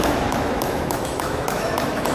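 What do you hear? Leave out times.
Table tennis ball clicking irregularly off bats, table and floor, the rally clicks mixed with others from neighbouring tables, in a large, echoing sports hall.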